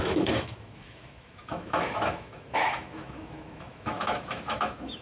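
Metal clinks and knocks of an 8 mm wrench being handled and fitted onto the nut joining the heat exchanger pipe to the water valve of a gas water heater. The loudest knocks come about half a second to half a second in, with lighter taps after.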